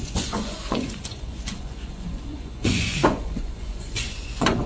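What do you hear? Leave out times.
Kitchen towel roll bagging machine at work.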